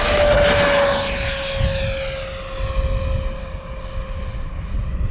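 Freewing A-10 RC jet's twin electric ducted fans whining as it makes a low pass. The pitch drops slightly as it goes by, then the whine fades steadily as the jet climbs away.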